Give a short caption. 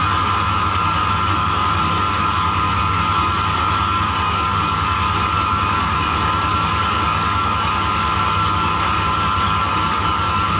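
Harrison lathe running at a steady speed with a constant high whine over a low hum.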